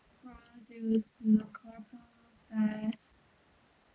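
A woman speaking softly in a few short phrases, with small clicks between them.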